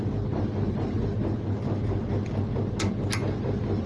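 Two light clicks about three seconds in, a third of a second apart, from metal parts of an overlock machine being hooked into place by hand, over a steady low hum.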